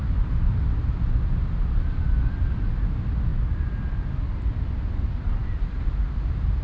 Düsseldorf, Hofgarten, am See unter Weide - Düsseldorf, Hofgarten, am See unter Weide
Mittags am Hofgarten See unter einer Weide, leichte Windbrisen, das Geschnatter des Seegefieders & das ständige Dröhnen der Verkehrszonen.
soundmap nrw: social ambiences/ listen to the people - in & outdoor nearfield recordings
21 August 2008